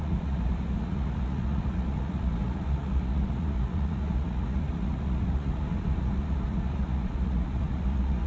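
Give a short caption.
Steady low rumble of a car's engine and tyres, heard from inside the cabin in slow, heavy traffic.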